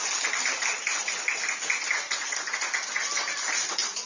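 A small audience of young children applauding: many quick, irregular hand claps that die away near the end.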